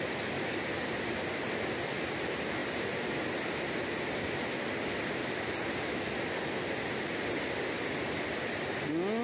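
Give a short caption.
Steady rush of a rain-swollen, muddy river pouring over a small waterfall and churning white against the rocks.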